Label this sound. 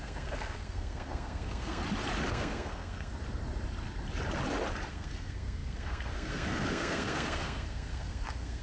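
ocean waves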